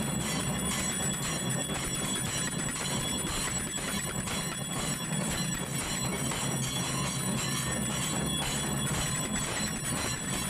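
Puja bells clanging continuously in a dense, rapid metallic rattle, with high ringing tones over it.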